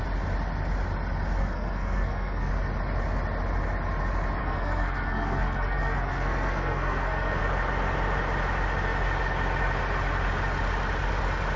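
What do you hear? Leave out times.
Idling diesel engines of parked semi trucks, a steady low rumble with a constant hum.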